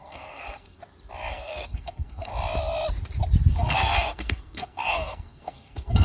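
A hen clucking in a run of short calls, each about half a second long, with a low rumble now and then, likely wind on the microphone.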